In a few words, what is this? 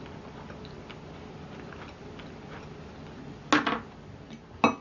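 food container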